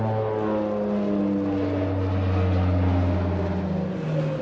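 Rockwell OV-10B Bronco's twin Garrett T76 turboprops passing overhead: a loud, steady propeller drone whose pitch slides down as the aircraft goes by.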